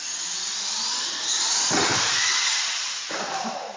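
Electric R/C monster truck motor and gears whining as it accelerates across a concrete floor, rising over the first two seconds, with a heavy thump about two seconds in, then fading.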